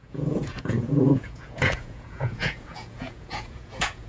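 Two small dogs playing together in a pet bed, with faint low growls for about a second, then a few short, sharp sounds.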